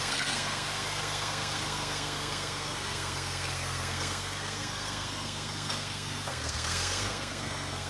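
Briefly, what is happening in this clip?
1960 International Harvester Cub Lo-Boy's small four-cylinder L-head engine running steadily at low speed as the tractor is driven off.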